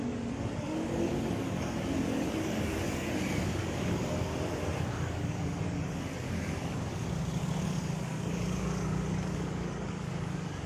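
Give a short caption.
Honda scooter engine pulling away and riding in city traffic.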